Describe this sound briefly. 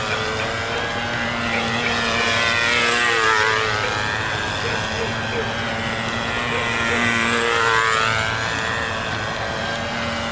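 Model biplane's small engine and propeller running at a steady high pitch.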